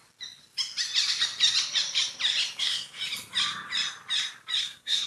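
A bird calling in a faint, rapid series of short squawking notes, about four a second, starting about half a second in and running until just before the end.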